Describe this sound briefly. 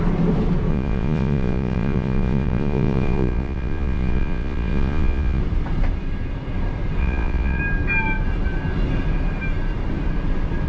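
Passenger train running along the line.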